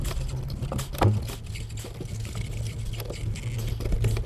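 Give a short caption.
Hand tools and metal parts working a rusted exhaust clamp and pipes under a car: scattered metallic clinks, clicks and scrapes, in separate stretches that break off abruptly.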